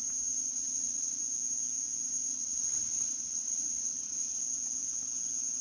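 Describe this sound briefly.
Insect chorus in the bush, a steady high-pitched drone over a faint low hum.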